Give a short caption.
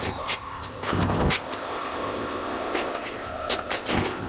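Automated side-loader garbage truck emptying a plastic recycling cart: the diesel engine rises and falls in pitch as it drives the hydraulic arm, with repeated sharp bangs and clatters as the cart is lifted, shaken out over the hopper and knocked against the arm.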